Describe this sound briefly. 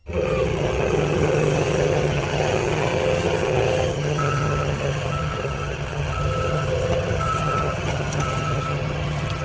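A heavy vehicle's engine running, with its reversing alarm beeping in steady pulses.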